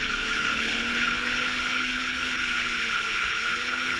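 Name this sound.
snowmobile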